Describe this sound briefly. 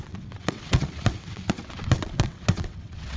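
Fireworks display.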